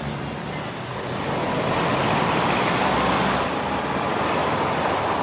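City street traffic noise, a steady rush of passing vehicles that swells about one and a half seconds in.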